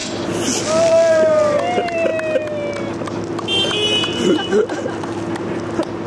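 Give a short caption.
Steady engine drone of the crane lowering the steel schooner's hull into the water.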